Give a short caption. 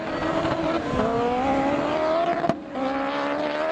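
Two drag cars, a 1000 hp turbocharged 9AGE Toyota Corolla and a Nissan GT-R, launching and accelerating hard. An engine note climbs in pitch through the gears.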